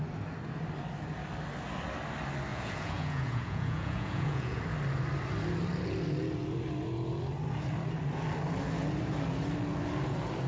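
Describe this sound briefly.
Pack of dirt modified race cars with V8 engines running at racing speed. Several engine notes overlap and rise and fall as the cars pass close by and go through the turns.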